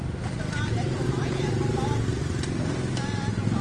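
A motorcycle passing close by, its engine hum swelling and easing off. A few sharp knocks near the end come from a machete striking coconut husk.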